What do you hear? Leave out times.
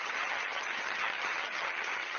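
Audience applauding steadily after a talk ends.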